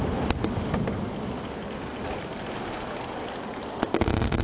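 Aerial firework shells bursting one after another, a dense run of booms and crackle that thins a little in the middle and comes back with sharp bangs about four seconds in.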